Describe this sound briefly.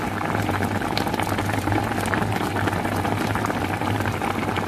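A pot of ramen broth with noodles boiling on the stove: steady bubbling and crackling over a constant low hum.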